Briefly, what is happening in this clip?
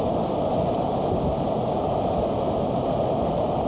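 Whitewater rapids rushing steadily.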